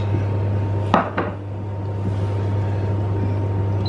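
Kitchenware knocking: one sharp knock about a second in and a lighter one just after, over a steady low hum.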